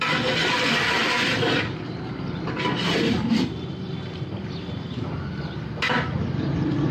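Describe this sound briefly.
Metal ladle stirring and scraping chicken frying in a large aluminium pot, with clanks against the pot's side.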